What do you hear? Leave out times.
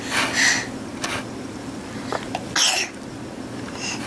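A baby sneezing.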